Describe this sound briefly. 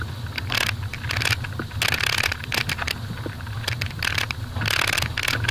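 Maruti Suzuki Vitara Brezza driving slowly over a rough gravel and rock road: a steady low engine and tyre rumble with frequent knocks and rattles.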